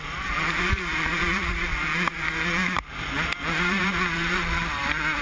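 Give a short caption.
A 125cc two-stroke motocross bike's engine heard from on board, revving up and falling back again and again as the throttle is opened and shut through the turns and straights.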